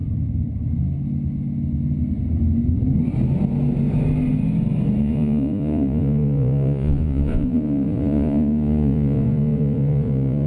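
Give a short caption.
Stock 2005 Mustang GT's 4.6-litre V8, heard from inside the cabin.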